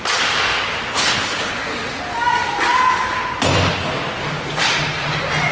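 Hockey puck and sticks knocking against the rink boards, four sharp knocks echoing in the arena. The loudest, with a deep thud, comes a little past halfway.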